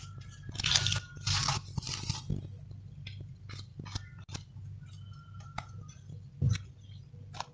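Thin warqa pastry sheets crinkling and crackling under the hands as they are folded and pressed over the filling, loudest between about a half and two seconds in, then a few faint scattered crackles.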